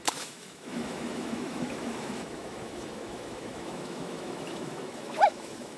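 Running water, a steady rushing that grows louder about half a second in, with a sharp click near the start and a brief high call about five seconds in.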